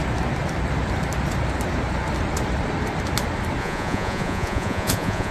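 Firewood burning in a metal fire pit, crackling with scattered sharp pops at irregular intervals over a steady rushing background noise.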